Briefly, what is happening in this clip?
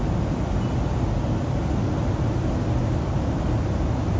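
Steady cabin noise of a jet airliner in flight: engine and airflow noise heard from a passenger seat, a deep, even rush with no change.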